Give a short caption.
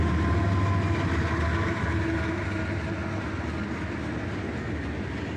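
CSX freight train passing: the lead diesel locomotive's horn sounds two short blasts.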